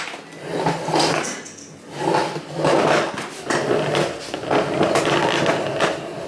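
Plastic high chair being handled and moved over a tile floor: a run of irregular clattering knocks and scrapes from its tray and frame.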